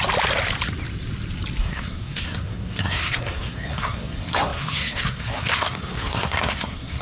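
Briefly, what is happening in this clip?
Irregular splashing and sloshing of shallow muddy water as hands grope through it and through water plants.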